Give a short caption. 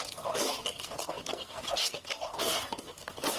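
A person eating a shell-on prawn coated in chili oil, close to the microphone: a dense run of wet mouth clicks, bites and sucking sounds.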